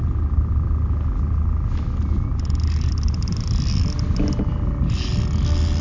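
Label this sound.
fishing reel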